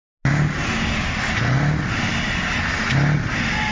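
Scania 143M 450's V8 diesel engine running loud, swelling in regular low pulses a little more than a second apart. The sound cuts in suddenly about half a second in.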